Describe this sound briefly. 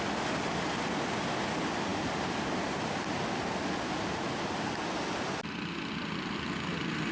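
Heavy surf breaking on the shore: a steady, dense rushing of waves.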